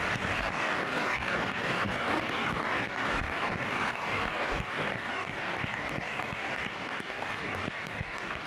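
Crowd applauding: many hands clapping in a steady, dense patter, with some single claps standing out close by.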